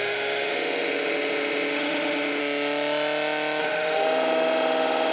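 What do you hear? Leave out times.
Portable fire pump's small engine running at high, steady revs while it pumps water into the attack hoses.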